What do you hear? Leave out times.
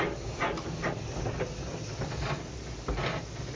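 Terrier-class 0-6-0 tank steam locomotive starting away: steam hissing.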